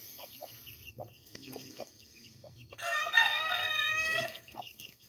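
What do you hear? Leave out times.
Chickens in a pen.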